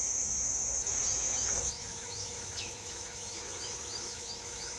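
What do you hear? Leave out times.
A steady, high-pitched drone of forest insects.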